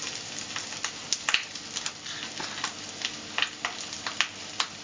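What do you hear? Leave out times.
Chicken thigh pieces frying in a nonstick frying pan: a steady crackling sizzle, with wooden chopsticks stirring and turning the pieces, clicking and scraping against the pan now and then.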